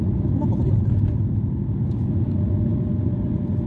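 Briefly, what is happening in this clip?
Steady low rumble of a car being driven, its engine and tyre noise heard from inside the cabin.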